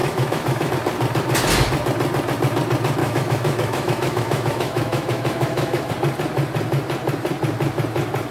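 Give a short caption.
CNY E960 portable embroidery machine running an embroidery design, its needle stitching at a steady fast rate.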